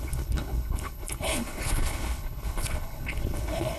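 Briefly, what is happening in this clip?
Close-miked eating sounds: a person chewing and crunching grilled fish and rice eaten by hand, with many sharp, irregular crunches.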